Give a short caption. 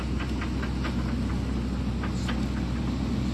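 Sany SY80 excavator's diesel engine running steadily.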